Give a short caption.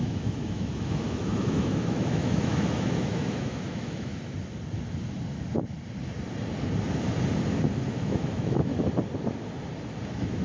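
Atlantic Ocean surf breaking and foaming up a sandy beach.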